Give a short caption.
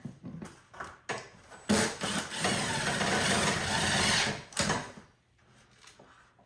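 Scattered knocks and clicks of handling work.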